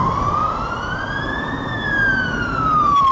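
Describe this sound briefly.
British police car siren on an emergency call.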